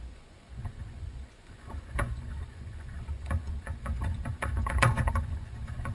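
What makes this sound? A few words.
drill press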